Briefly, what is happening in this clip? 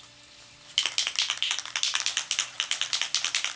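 An aerosol spray paint can being shaken.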